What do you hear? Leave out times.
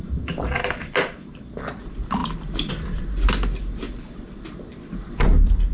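Eating and handling noises at a table.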